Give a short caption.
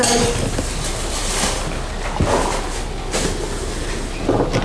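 Cups, saucers and cutlery clinking at a laid breakfast table: scattered light clinks.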